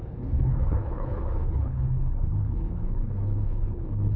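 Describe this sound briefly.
Ram 1500 EcoDiesel's 3.0-litre turbodiesel V6, heard from inside the cab, accelerating hard: its pitch rises and drops as it climbs through the gears.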